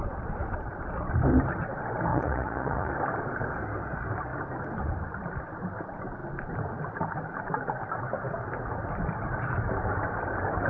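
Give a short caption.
Muffled underwater noise heard through a camera's waterproof housing.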